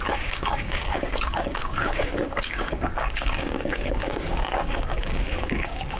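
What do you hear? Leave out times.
Crispy breaded fried chicken pieces being bitten and chewed, close-miked, with dense crunching of the coating throughout.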